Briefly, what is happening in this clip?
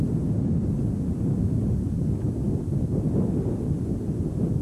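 Wind buffeting an outdoor camcorder microphone: a steady low rumble that swells and eases.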